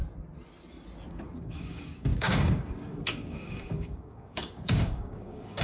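Tall painted garage storage-cabinet doors being handled and swung shut. There is a loud thud about two and a half seconds in, then several sharper knocks and bangs of the doors against the cabinet frame.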